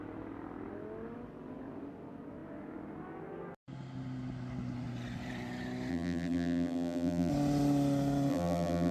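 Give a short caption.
Motorcycles riding past one after another in separate cut-together clips. Each engine's note climbs in pitch as the bike accelerates and swells loudest as it passes close, and each clip cuts off suddenly before the next.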